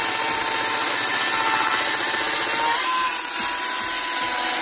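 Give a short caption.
Two-stroke chainsaw running at high revs and cutting into a cedar log, roughing out the outside of a dugout canoe hull.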